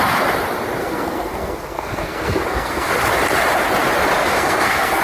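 Small sea waves breaking and washing up on a sandy beach. The surf swells twice, once at the start and again through the middle, with a single small click partway through.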